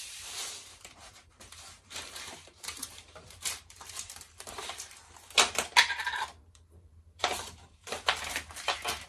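Diamond-painting canvases and plastic-wrapped packets of drills being handled and laid down: uneven rustling and crinkling of plastic and canvas with light clicks, loudest about five and a half seconds in.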